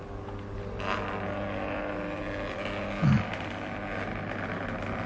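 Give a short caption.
Tattoo stencil copier running after its copy button is pressed.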